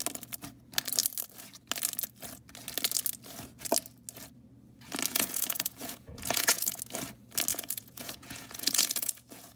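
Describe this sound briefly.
Hands pressing, stretching and squishing a thick pastel-pink slime, giving sticky crackles and small pops.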